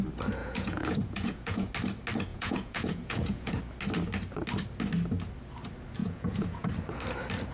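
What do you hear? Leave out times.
Cat scratching and digging in paper-pulp pellet litter inside a hooded plastic litter box.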